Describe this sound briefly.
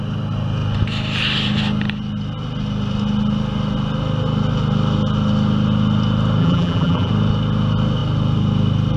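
Ride-on lawn mower's engine running steadily while it mows grass, growing louder as the mower comes closer.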